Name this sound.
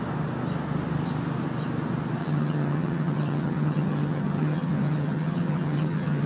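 engine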